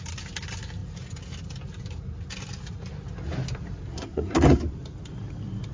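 Vehicle engine and road noise heard from inside the cab while driving: a steady low rumble, with a brief loud thump about four and a half seconds in.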